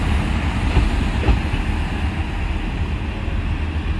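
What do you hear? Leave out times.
Great Western Railway Class 165 Turbo diesel multiple unit pulling away from the platform under power: its diesel engines run loud and low.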